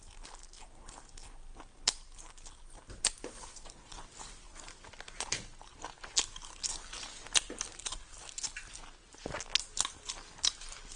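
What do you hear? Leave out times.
Biting and chewing a crispy fried flatbread: sharp, irregular crunches and crackles as it is bitten and chewed.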